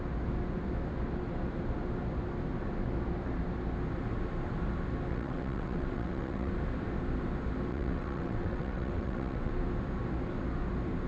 瑞芳車站, New Taipei City - In the train station platform
In the train station platform, Traveling by train, Train arrival platform
Zoom H4n+ Soundman OKM II
Ruifang District, New Taipei City, Taiwan, 29 June 2012